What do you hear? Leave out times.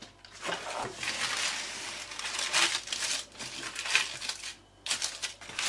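Baking paper rustling and crinkling in bursts, with light clinks of a fluted metal tart tin, as a baked apple tart is unmolded.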